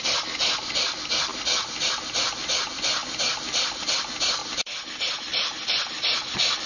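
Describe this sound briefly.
Large 1950s Polish school model steam engine running on compressed air.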